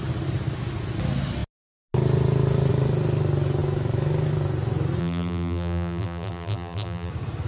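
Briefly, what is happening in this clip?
A motor vehicle engine running steadily.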